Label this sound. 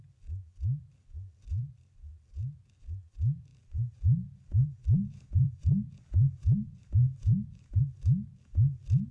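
thumping pulse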